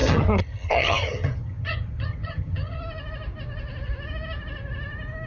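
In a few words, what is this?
cat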